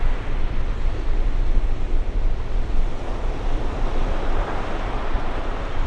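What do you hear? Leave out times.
Breaking ocean surf with wind buffeting the microphone as a steady low rumble.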